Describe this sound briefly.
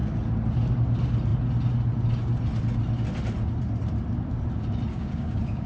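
City bus engine and road rumble heard from inside the passenger cabin while the bus drives.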